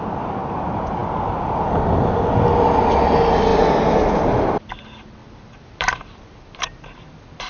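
A vehicle passing on the road bridge: a rushing rumble that grows louder over about four seconds, then cuts off abruptly. A few sharp clicks follow in the quiet.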